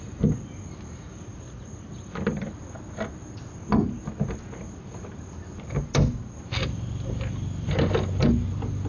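Scattered sharp metal clicks and knocks, about six in all, as a hand tool with a Torx T50 bit works the hinge bolts out of a Jeep Wrangler door. Under them a steady high chirring of crickets.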